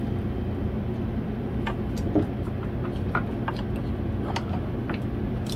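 Scattered faint clicks and ticks, about seven at irregular spacing, as the 3D-printed plastic robot dog is handled, over a low steady hum.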